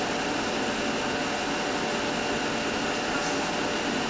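Steady whir and hiss from a running TRS-80 Model 4P computer during a reset, an even hum with faint steady tones underneath.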